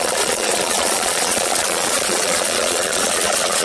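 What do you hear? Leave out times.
Waterfall rushing: a loud, steady wash of falling water close to the microphone.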